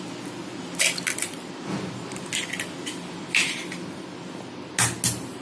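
Raw eggs tapped against the rim of a stainless-steel mixer-grinder jar and cracked open: a quick cluster of sharp taps about a second in, single taps a little later, and two more near the end.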